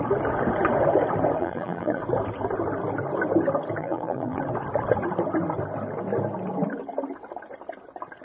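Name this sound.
scuba bubbles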